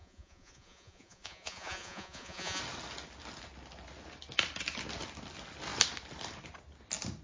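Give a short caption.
Plastic Play-Doh tools scraping and clicking on a plastic high-chair tray as a toddler cuts dough.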